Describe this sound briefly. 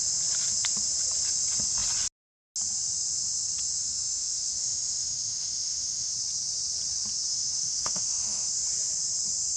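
Steady, high-pitched drone of an insect chorus.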